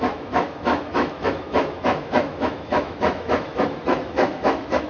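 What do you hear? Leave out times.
BB18¼ class steam locomotive working under steam.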